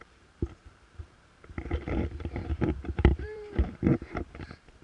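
Handling noise from a hand-held camera carried low over bark mulch: rubbing, low rumbling and thumps, densest in the middle, with a short voiced sound that rises and falls partway through.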